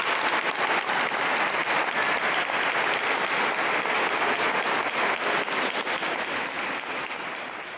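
Audience applauding steadily, dense clapping that fades out near the end.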